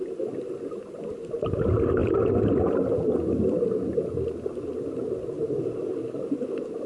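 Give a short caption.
Scuba divers' exhaled bubbles from their regulators, heard underwater.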